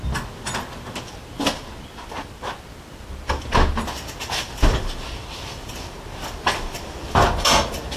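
Mongoose mountain bike being wheeled through a house and out a doorway: scattered knocks, clunks and rattles of the bike and door, with the loudest bangs about three and a half seconds in and near the end as the bike goes through the door.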